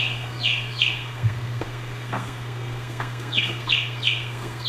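Baby chicks peeping: short, high, downward-falling peeps, a quick run of four, then after a pause of about two and a half seconds a run of five.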